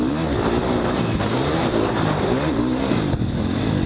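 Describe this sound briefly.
Motocross dirt bike engine heard from an onboard camera, revving up and down continuously as the bike rides the track.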